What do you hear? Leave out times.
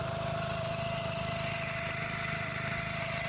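Engine of a Warthog floating pump running steadily at constant speed while it pumps floodwater, with a steady whine above its drone.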